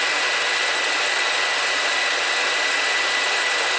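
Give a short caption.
Film projector running: a steady whirring hiss with a thin, high, unchanging whine over it.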